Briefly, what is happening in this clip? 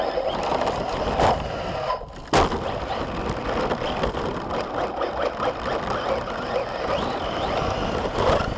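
RC car driving hard over packed snow and gravel, heard from on board: a continuous rushing of the tyres and drivetrain, broken by several sharp knocks from bumps and landings.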